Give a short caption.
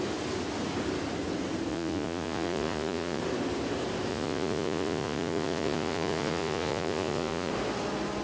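Dirt-track stock cars' engines running as a pack around the oval: a steady drone whose pitch slowly rises and falls as the cars lap the track.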